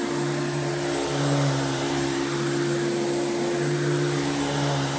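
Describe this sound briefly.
Simplicity 7350 upright vacuum's 12-amp two-stage motor running on carpet: a steady motor hum over rushing air, swelling gently now and then as the vacuum is pushed along.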